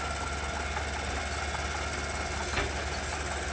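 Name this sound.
bulldozer engine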